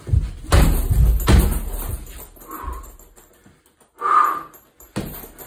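Gloved punches landing on a hanging heavy bag: two hard thuds less than a second apart near the start, then a single blow about four and a half seconds in.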